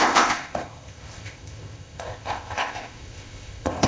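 Small plastic Playmobil figures being handled and set down on a tabletop: a brief rustle at the start, then a few light clicks and taps.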